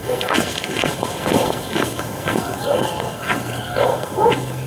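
Footsteps on a dry dirt trail, irregular steps about twice a second, the loudest near the start, after a single sharp click.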